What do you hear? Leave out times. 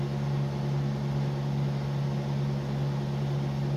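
Neato D7 robot vacuum starting up.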